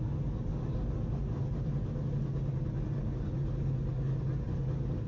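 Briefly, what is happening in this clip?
Engines of lifted pickup trucks and SUVs rolling slowly past in a line, a steady low engine drone with some revving.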